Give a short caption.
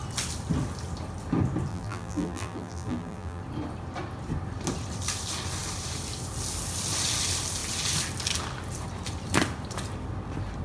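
Garden hose spraying water against a car's body panels, rinsing the car, with splashing and dripping.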